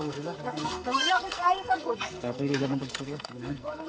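Overlapping chatter of several people's voices talking over one another, with no single clear speaker.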